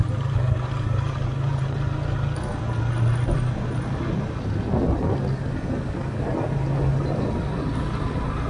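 Motorcycle engine running steadily while riding along, a continuous low hum with road noise.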